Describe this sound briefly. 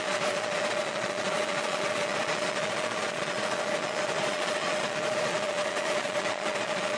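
Helicopter in flight heard from inside the cabin: a steady, unbroken drone of engine and rotor noise with a constant whine over it.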